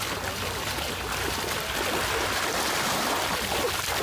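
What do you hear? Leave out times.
Small waves washing onto a sandy beach.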